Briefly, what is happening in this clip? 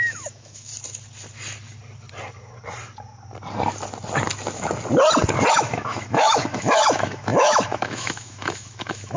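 Dog barking at a chipmunk's burrow under a tree.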